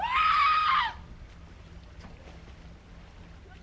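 A woman screaming once, about one second long, the pitch rising at the start, held, then dropping away, followed by faint steady background noise.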